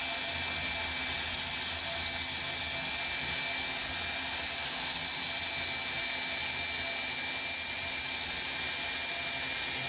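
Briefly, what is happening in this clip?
Milwaukee portable band saw running steadily as its blade cuts slowly down through a metal tube, a continuous motor hum with a steady high whine from the blade.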